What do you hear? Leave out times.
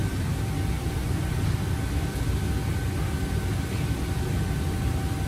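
Steady low roar of a commercial kitchen's extractor hood and wok range.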